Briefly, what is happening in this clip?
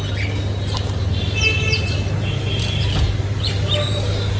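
Baby birds chirping in short, high, scattered calls over a steady low hum.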